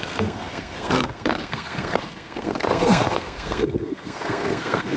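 Skis scraping and carving on packed snow during a fast run, with wind buffeting the microphone and a few sharp knocks.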